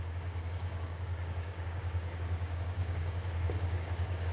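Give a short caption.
A freight train crossing a steel girder bridge overhead.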